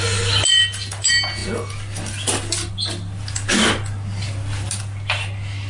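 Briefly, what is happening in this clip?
Hands handling tools and hard plastic and metal parts while the BMS is fitted onto its holder on the shelf.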